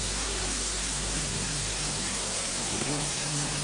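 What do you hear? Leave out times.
Steady hiss and mains hum on an old analog videotape sound track, with no audible room sound.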